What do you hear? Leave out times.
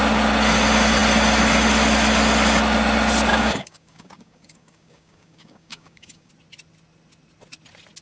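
Metal lathe running while turning down a cast iron slug to diameter.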